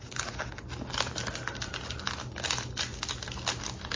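Pokémon booster pack's foil wrapper crinkling as it is opened by hand: a faint, continuous run of small irregular crackles.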